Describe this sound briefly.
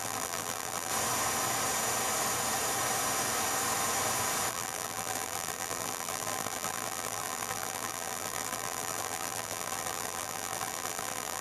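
8mm film projector running: a steady whirring hiss with constant humming tones over it, unchanged throughout.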